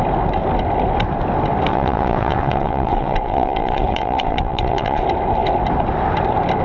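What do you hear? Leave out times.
Riding noise on a bicycle-mounted GoPro: a steady rush of wind and road rumble.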